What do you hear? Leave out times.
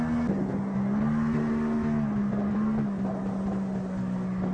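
Outboard motor driving an inflatable boat up a river, running at a steady pitch.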